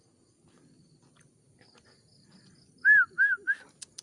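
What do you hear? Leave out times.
Sooty-headed bulbul (trucukan) calling.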